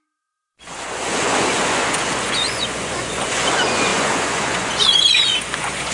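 Outdoor ambience: a steady rushing noise, like surf or flowing water, begins about half a second in and carries a few faint bird chirps.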